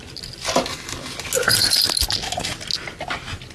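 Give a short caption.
A dog tearing wallpaper off a wall with its teeth: irregular ripping and crinkling of paper.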